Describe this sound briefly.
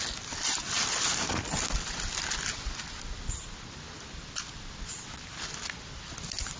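Dry leaf litter and twigs crackling and rustling as a hand brushes them aside around a porcino mushroom, with sharp little snaps and clicks.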